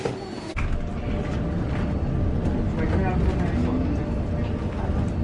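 Steady low engine and road rumble heard from inside a bus, starting suddenly about half a second in, with faint voices under it.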